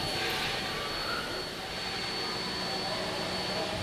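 Victorian Railways steam locomotive hissing steadily with escaping steam, with a thin, steady high tone over the hiss.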